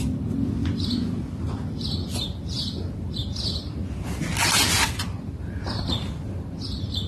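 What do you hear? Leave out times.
Small birds chirping steadily outside, in short high calls. A few scattered knocks and clicks come from food being handled on a table.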